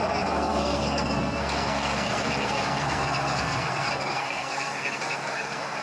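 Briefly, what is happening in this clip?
The paddle steamer Waverley coming alongside a pier.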